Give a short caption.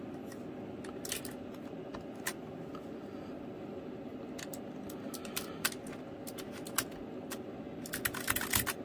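Keycaps being pressed onto the Keychron K3's low-profile switches: scattered light plastic clicks and taps.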